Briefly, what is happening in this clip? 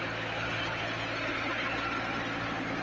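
Wheat threshing machine running steadily: a constant engine hum under a dense rushing noise as it threshes and throws out grain and chaff.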